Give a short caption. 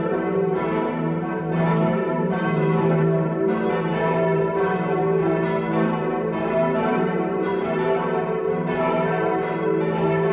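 Several church bells ringing together.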